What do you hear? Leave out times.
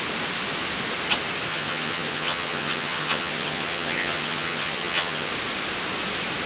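A campfire being kindled with split birch wood and kindling.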